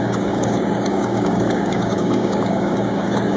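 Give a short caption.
A cat eating from a bowl: faint scattered clicks of chewing and licking.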